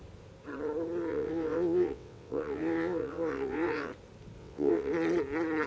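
Cattle bawling again and again: long, wavering calls, three in a row about two seconds apart.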